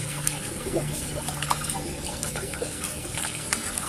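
Water splashing and dripping as a hand works a garden hose down under the surface of an aquarium, filling the hose with water to start a siphon. Many small, irregular splashes and drips.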